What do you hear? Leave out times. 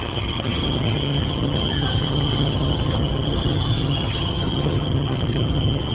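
Steady high-pitched insect chorus of tropical forest, several constant pitches layered together, over a low rumble, with a few soft thumps early on.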